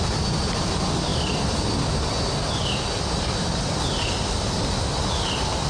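A bird repeating a short, falling high call about every second and a half, over a steady low rush of outdoor background noise.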